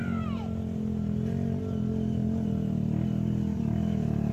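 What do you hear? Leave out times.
Motorcycle engine running and revving unevenly as it climbs a loose dirt-and-gravel road, louder as it passes close.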